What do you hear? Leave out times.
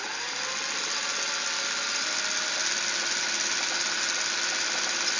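Industrial sewing machine stitching at speed for free-motion satin-stitch embroidery, stopping and starting several times.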